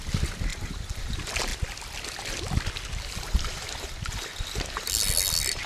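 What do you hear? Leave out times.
Gusty wind rumbling on the microphone over small waves lapping at the shore.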